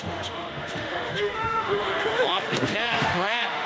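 Basketball arena crowd noise with sneakers squeaking on the hardwood court and a ball being dribbled during a half-court possession. The crowd grows louder through the second half.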